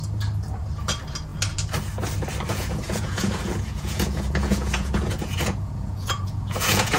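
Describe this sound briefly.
Small pieces of orchid bark rustling and clicking faintly as they are picked up and dropped into the pot, scattered through the whole stretch over a low, steady hum.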